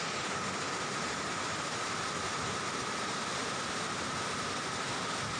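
Waterfall pouring down a rock face into a pool: a steady, loud rush of water, with a thin steady whine above it.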